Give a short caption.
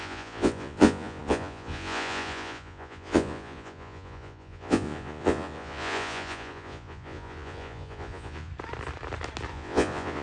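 Aerial fireworks going off in a rapid, irregular string of sharp bangs with crackling.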